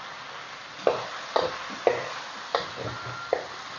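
Sliced beef sizzling in oil in a steel wok while a metal ladle stirs it, the ladle knocking and scraping against the pan about every half second.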